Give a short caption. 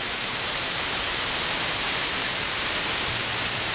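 Shortwave receiver static: steady hiss of band noise on 9920 kHz in SAM mode.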